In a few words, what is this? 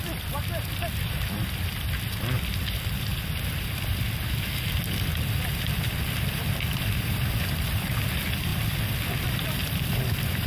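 wind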